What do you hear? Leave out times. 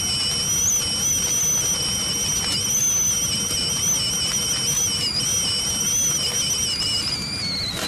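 Tea kettle whistling over a gas burner.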